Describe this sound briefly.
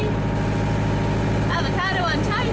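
A sailboat's inboard engine running steadily under way, a constant unchanging drone heard inside the cabin, with a few short bits of a woman's voice over it.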